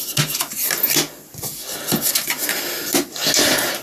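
Playing cards being flipped face up onto other cards on a tabletop: a few light, sharp card snaps with soft sliding in between, the sharpest about a second in and about three seconds in.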